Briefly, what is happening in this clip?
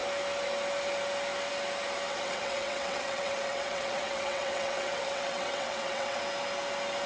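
Rowenta Compact Power Cyclonic vacuum cleaner running steadily.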